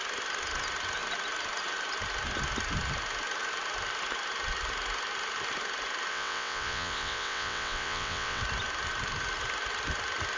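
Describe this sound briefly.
Wind buffeting the microphone outdoors, a steady rushing with low rumbling gusts.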